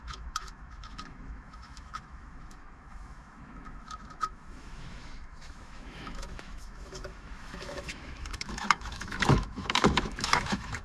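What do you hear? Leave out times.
Wiring-harness plugs and cables being handled and pushed into the back of an aftermarket car radio: small plastic clicks, rattling and wire rustle throughout.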